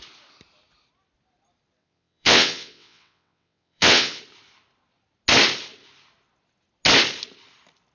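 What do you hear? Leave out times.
Semi-automatic AR-style rifle firing.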